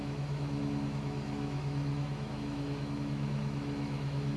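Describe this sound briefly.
Ride-on lawn mower's engine running steadily, its low drone wavering slowly.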